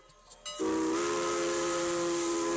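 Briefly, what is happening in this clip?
Wind rumble.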